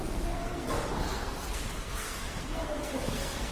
Tallinn, Kultuurikatel - soundwalking
walk in old power plant complex, now used for cultural events. parts of stalker from tarkovsky have been filmed here.